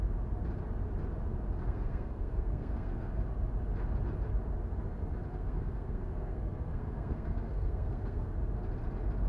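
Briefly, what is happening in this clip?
Steady low rumble of a bulk carrier under way, heard from its bridge: the ship's engine and hull vibration running evenly with no change.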